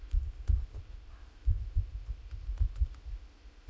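Typing on a computer keyboard: a quick, irregular run of key clicks with dull low thumps under them.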